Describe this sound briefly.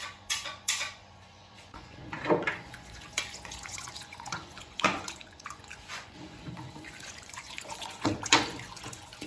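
Metal utensils and dishes clinking and knocking irregularly, some strikes ringing briefly, with liquid splashing.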